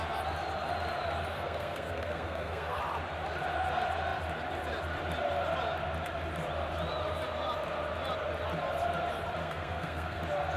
Şişli/Istanbul Province, Turkey - Galatasaray Türk Telekom Arena
Seyrantepe a great Saturday evening I came to the Turk Telekom Arena Stadium. Galatasaray – Gençlerbirliği match I started to save during the ambiance on the inside. This is really a very noisy place. To lower than -20 decibels during registration had preamfi. It was extremely large and splendid interior acoustics.
P. S. Galatasaray defeated the first half while the second half 0-2. 3-2 in the state to have brought. Listen to recordings that were recorded in the moments where the score to 2-2.